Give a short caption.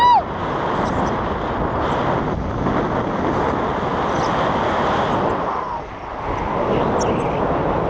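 Wind buffeting the action camera's microphone in the airflow of a tandem paraglider in flight, a steady loud rush of noise.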